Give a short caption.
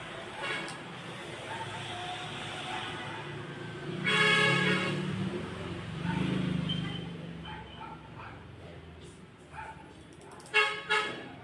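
Street traffic.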